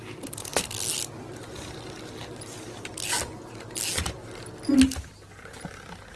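Pug puppy chewing and tugging at a plush toy: scratchy rubbing and ripping of the fabric in short bursts, loudest about five seconds in.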